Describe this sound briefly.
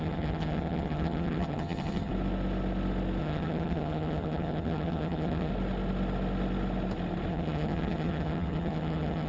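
John Deere 770 compact tractor's three-cylinder diesel engine running steadily while the tractor works its front-end loader, pushing and carrying snow in the bucket.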